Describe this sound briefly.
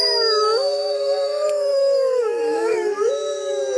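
A pack of gray wolves howling together in chorus: several long howls overlap, rising and falling in pitch, with higher, wavering voices above the lower held howls.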